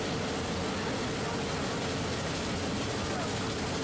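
Steam train on the move, heard from an open-sided passenger car: a loud, steady rumble of the cars on the track together with the geared logging locomotive working ahead.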